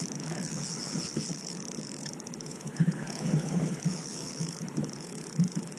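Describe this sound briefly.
Ambience in a small boat on a choppy lake: irregular soft knocks of small waves slapping the hull over a steady high hiss.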